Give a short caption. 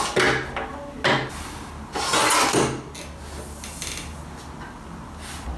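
Rotary paper trimmer's cutting head slid along its rail, slicing through card notebook covers in three hissing strokes, with sharp clicks between them as the head and paper are set in place.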